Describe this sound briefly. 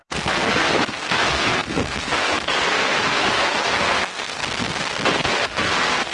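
Wind buffeting the microphone in uneven gusts.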